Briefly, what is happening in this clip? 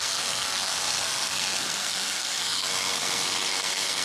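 Paramotor engine and propeller running steadily in flight: a constant drone with a broad hiss over it, holding the same power throughout.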